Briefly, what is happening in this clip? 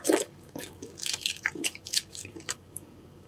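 Close-up eating sounds of a seafood boil: biting and chewing in bursts of crisp clicks, with quieter pauses between mouthfuls.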